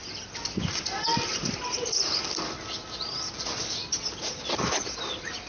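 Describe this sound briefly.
Small birds chirping in short, scattered calls, with a few soft thumps.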